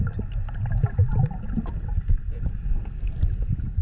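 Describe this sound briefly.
Seawater sloshing, gurgling and splashing around an action camera at the ocean surface, which keeps dipping in and out of the waves, with a steady low rumble and irregular louder surges of water.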